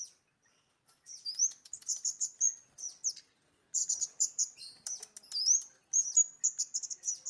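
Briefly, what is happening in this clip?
Caged kemade songbird chirping rapidly in short, high twittering runs with quick up-and-down glides, broken by brief pauses, with scattered light clicks.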